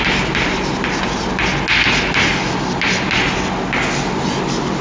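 Chalk writing on a chalkboard: a run of short, irregular taps and scratchy strokes as a word is written.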